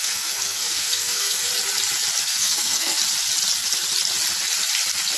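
Marinated paneer cubes sizzling in hot oil and ghee in a kadhai, a steady even hiss, frying until browned.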